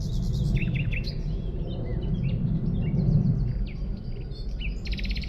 Niévroz, birds near the dead river.
Niévroz, les oiseaux au printemps près de la lône.